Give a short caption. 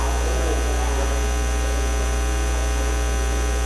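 Steady electrical mains hum with a ladder of harmonics, unchanging in level throughout.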